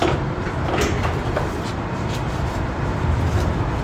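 A few light scrapes and clicks of parts being handled, over a steady low hum.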